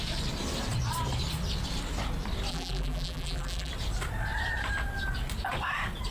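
Light clicks and rustling as the plastic tube frame and wrapping of a baby rocking chair are handled during assembly, with a few short bird calls in the background.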